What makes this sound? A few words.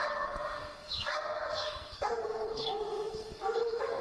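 dog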